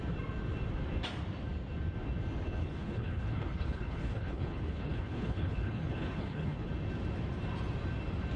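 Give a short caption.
Union Pacific freight cars rolling across a grade crossing, a loud steady rumble of wheels on the rails.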